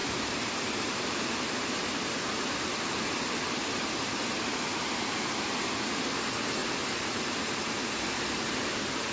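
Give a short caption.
Water spilling over a stone weir into a river pool: a steady rushing of falling water.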